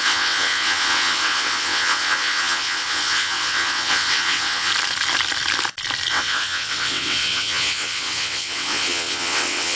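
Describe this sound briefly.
Loud, steady sizzling and crackling of a whole chicken roasting in an aluminium pot on a bed of sugarcane.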